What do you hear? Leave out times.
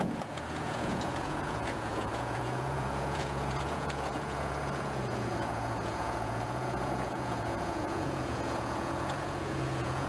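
Heavy machinery engine running steadily, its pitch repeatedly sagging and climbing again as it comes under load.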